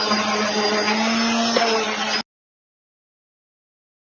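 Random orbital sander with 120-grit paper running steadily on a wooden spoon, a level hum under the sanding noise. The sound cuts off abruptly to dead silence about two and a half seconds in.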